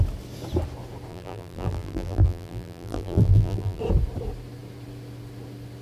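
Weimaraner squirming under a bed: irregular soft thuds and scuffs as it shifts its body and legs against the floor and bed frame, with one sharper knock near the middle.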